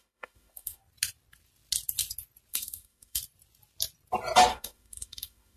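Fork clinking irregularly against a ceramic bowl as egg mixture is beaten, with a louder clatter about four and a half seconds in.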